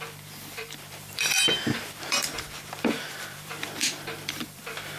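Small metal parts of a CO2 replica lever-action rifle's receiver clicking and clinking as they are handled and lifted apart during disassembly. A quick cluster of sharp clicks comes about one and a half seconds in, then single clicks at about two, three and four seconds, over a faint steady low hum.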